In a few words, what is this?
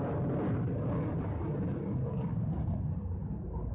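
fighter jet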